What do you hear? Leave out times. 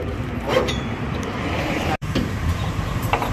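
Hands peeling and pressing down a strip of 3M Safety-Walk anti-slip tape, heard as a few short crackles and rustles, over a steady low rumble.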